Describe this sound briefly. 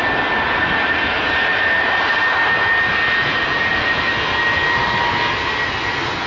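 Airbus A320-232's two IAE V2500 turbofan engines spooling up for takeoff.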